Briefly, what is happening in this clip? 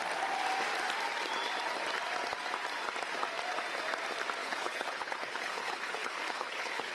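Concert audience applauding loudly, a dense steady clapping with some cheers and whistles mixed in.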